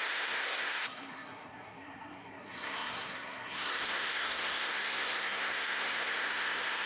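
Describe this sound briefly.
Cordless drill running in two long bursts.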